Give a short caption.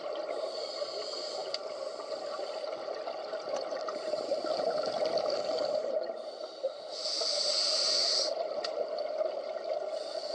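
Scuba breathing through a regulator underwater.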